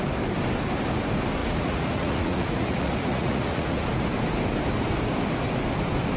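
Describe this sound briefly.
Glacier-fed mountain torrent rushing through a narrow rock gorge, spilling from a chute into a pool and cascading over boulders: a steady, unbroken rush of white water.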